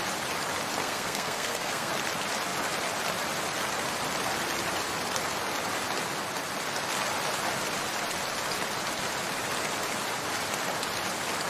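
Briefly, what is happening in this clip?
Rain falling steadily, a dense, even hiss of raindrops on surfaces that holds the same level throughout.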